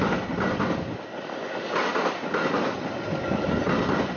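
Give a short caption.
Metra commuter train of stainless-steel bilevel coaches passing close by: a continuous rumble of steel wheels on rail, with repeated clickety-clack as the wheel trucks cross rail joints.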